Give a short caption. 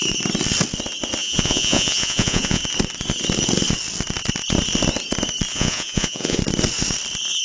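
Fireworks display at close range: a dense, rapid barrage of bangs and crackles with a high, wavering whistling running over them.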